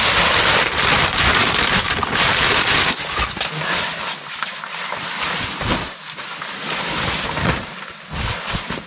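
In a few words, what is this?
tent fabric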